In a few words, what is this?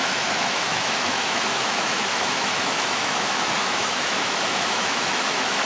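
stream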